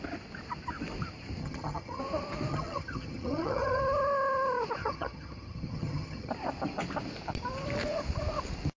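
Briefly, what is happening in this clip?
Hens clucking in short, scattered calls.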